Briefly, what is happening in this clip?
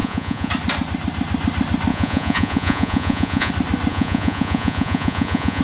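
Small stationary engine on a water-well drilling rig running steadily with an even, rapid thumping beat. A few sharp knocks cut through it.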